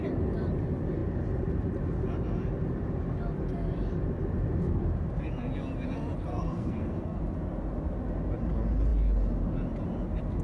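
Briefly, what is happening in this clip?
Steady low road and engine rumble heard from inside the cabin of a car moving at highway speed, with a few louder low thumps.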